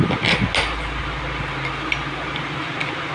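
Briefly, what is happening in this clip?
Metal parts of a Suzuki Cultus starter motor clinking and knocking as it is put back together by hand: scattered short metallic clinks.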